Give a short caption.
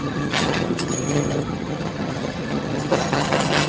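San Francisco cable car running along its track.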